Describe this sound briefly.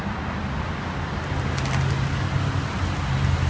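Steady low rumble of road traffic.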